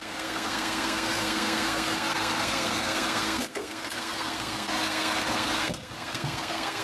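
Small gas push mower engine running steadily, tipped over with its blade spinning. A sharp crack about three and a half seconds in as a spray paint can thrown into the blade bursts, with a few more sharp knocks later.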